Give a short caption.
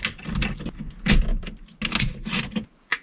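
Plastic clamp-on current sensors (Emporia 50 A) snapping shut around breaker wires, with their cables being handled: a long irregular run of small sharp plastic clicks.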